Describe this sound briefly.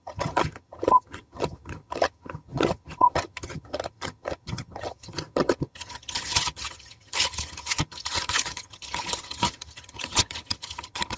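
Clear plastic bags crinkling and rustling as fuse-bead keychains are handled and slipped into them, with many small clicks and taps.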